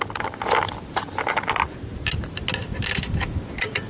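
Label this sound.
rifle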